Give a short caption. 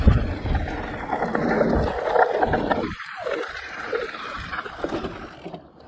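Giant Reign E+ electric mountain bike ridden down a dirt trail.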